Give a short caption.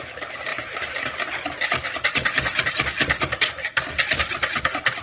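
Wire whisk beating a wet batter in a plastic mixing bowl.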